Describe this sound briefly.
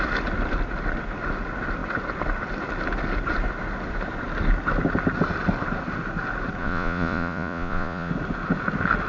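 Sur-Ron X Light Bee electric dirt bike riding over soft, sandy ground: a steady motor whine over tyre and chassis rattle, with scattered clicks and a little wind on the microphone.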